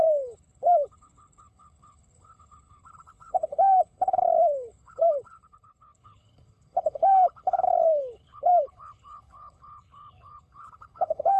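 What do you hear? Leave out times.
A spotted dove and a zebra dove calling together.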